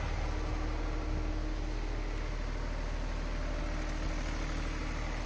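Eicher 422ES air-cooled three-cylinder diesel engine of a 30 kVA silent generator set, running steadily at its governed speed with no load, the full load having just been switched off.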